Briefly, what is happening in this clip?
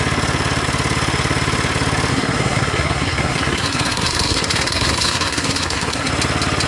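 Portable band sawmill's engine idling steadily.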